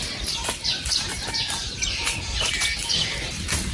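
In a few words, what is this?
bird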